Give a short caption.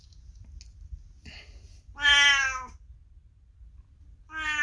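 A 22-year-old domestic cat meowing loudly.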